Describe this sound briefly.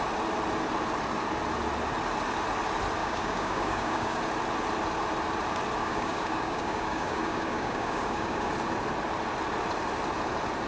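Scania 420 truck's diesel engine running steadily while it powers the hydraulics of its 36-metre aerial work platform.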